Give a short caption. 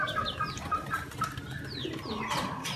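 Birds chirping and twittering in quick, repeated short falling notes, with sharp clicks scattered through as a dog eats from a metal bowl.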